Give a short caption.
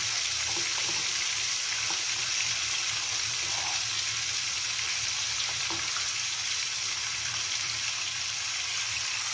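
Marinated beef being added to hot oil with fried onions and whole spices.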